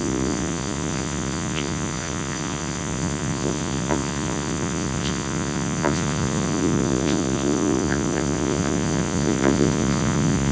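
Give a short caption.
Steady chirping of crickets.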